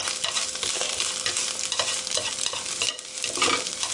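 Sliced onions sizzling in hot oil in a frying pan while wooden chopsticks tear up and stir the browned onion layer, with many small taps and scrapes of the chopsticks against the pan. The sizzle dips briefly a little past two and a half seconds in.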